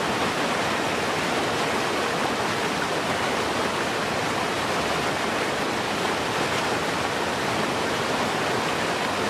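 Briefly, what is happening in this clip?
Waterfall rushing steadily: an even, unbroken wash of falling water that stays at one level throughout.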